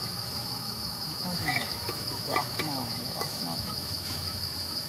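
Steady, high-pitched drone of crickets or similar insects, unbroken throughout, with a few faint short chirps and squeaks scattered through the middle.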